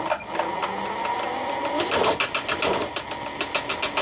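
Motor-driven 3D-printed plastic jet-engine fan spinning up, with a rapid, even clicking rattle that sets in about two seconds in and repeats several times a second.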